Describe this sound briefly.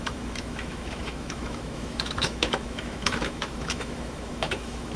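Computer keyboard being typed on.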